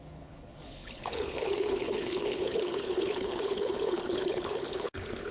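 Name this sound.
pouring water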